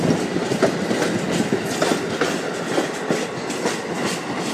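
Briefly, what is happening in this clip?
Amtrak passenger coaches passing at speed close by: a steady rush of wheels on rail with rapid clickety-clack over the rail joints.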